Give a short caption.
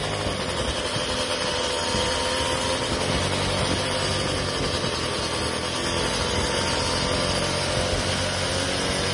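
Motorised stand-up scooters running at a steady cruise: a continuous motor whine whose pitch drifts slowly up and down with speed, over a steady rush of road and wind noise.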